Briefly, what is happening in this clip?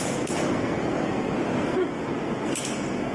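Steady background noise of a large store with a few light metallic clinks.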